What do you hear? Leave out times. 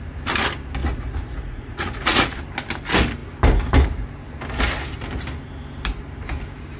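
Kitchen knife chopping on a cutting board.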